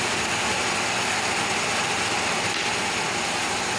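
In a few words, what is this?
machine hum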